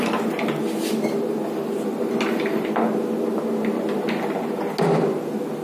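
A washroom cubicle door being handled by its metal handle: a few small clicks, then one sharp bang of the door about four and a half seconds in, over a steady hum.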